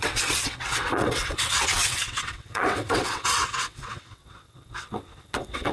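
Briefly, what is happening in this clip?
Pages of a large paperback book being turned by hand: paper rustling and swishing in several separate page turns.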